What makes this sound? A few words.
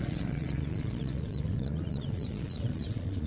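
chick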